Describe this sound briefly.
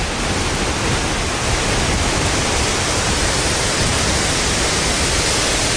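Steady rushing of a large waterfall, with wind buffeting the microphone.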